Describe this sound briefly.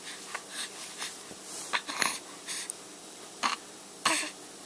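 A baby's short breathy grunts and huffs while she strains to pull her feet up to her mouth, a few separate bursts with the last ones loudest, one with a brief bit of voice in it.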